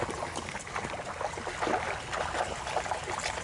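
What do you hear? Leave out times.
A hooked snapper splashing and thrashing at the water surface as it is reeled in, a run of small irregular splashes.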